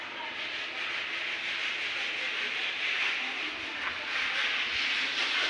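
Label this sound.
floor scrubbing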